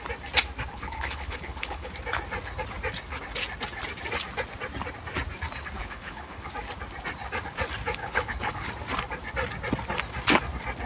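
A dog panting, with irregular footstep crunches and sharp snaps on the path, the loudest about half a second in and again near the end.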